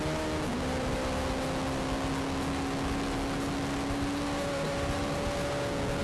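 Motorcycle engine at high revs, dropping in pitch as it shifts up a gear about a second in, then climbing slowly as it pulls again, over loud wind rush at speed.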